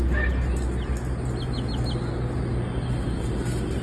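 Small birds chirping: a short call about a third of a second in, then a quick run of four high chirps around two seconds in, over a steady low rumble.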